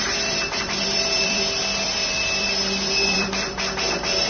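Hand socket ratchet clicking rapidly as a bolt on a diesel engine's front housing is run in, breaking into separate clicks near the end.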